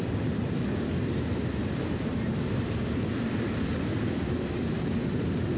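A car ferry under way: a steady low rumble from its engines and propellers, with the wake churning behind the stern.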